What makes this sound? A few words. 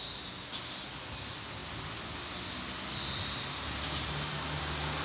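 vehicle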